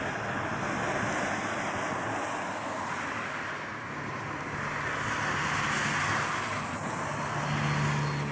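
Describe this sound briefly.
Tupolev Tu-134A-3 jet airliner flying low over on landing approach, its two Soloviev D-30 turbofans giving a loud, steady jet roar. A high whine in it drops slowly in pitch as the aircraft passes over and moves away.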